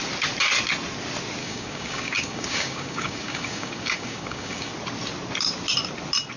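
Eating with chopsticks from a ceramic bowl: scattered sharp clicks of chopsticks against the bowl and pot, mixed with chewing.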